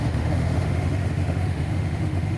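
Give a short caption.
Unlimited super stock pulling tractor's diesel engine starting.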